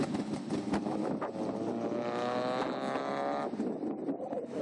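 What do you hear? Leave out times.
Wind buffeting the microphone over the sound of cars running.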